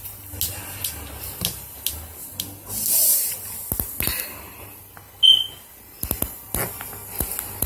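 Sharp clicks and taps at uneven intervals, several in quick pairs, with one short high-pitched beep about five and a half seconds in, the loudest sound.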